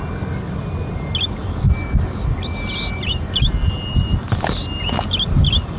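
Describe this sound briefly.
Golden-headed cisticola singing: harsh, high buzzes alternating with short, clear, tinkling notes, repeated again and again.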